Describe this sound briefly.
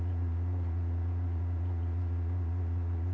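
Steady low hum with a light hiss, unchanging throughout; no other sound stands out above it.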